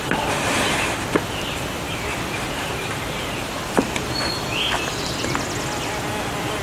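Three small sharp clicks of a Starrett outside micrometer being handled while it is read after setting from a snap gauge. The first click, just after the start, is the loudest; the others come about a second and a half and three and a half seconds in, over quiet room tone.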